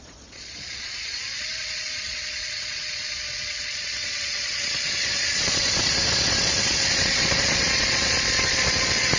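A mountain bike's rear freehub buzzing as the wheel spins freely: a dense, fast ratcheting buzz with a faint whine that slowly falls in pitch as the wheel runs down. It grows louder through the first half and cuts off abruptly near the end.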